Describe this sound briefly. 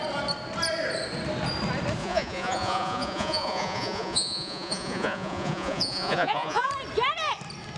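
Basketball game in a gymnasium: a basketball bouncing on the hardwood court, with spectators and players talking and calling out, all echoing in the large hall.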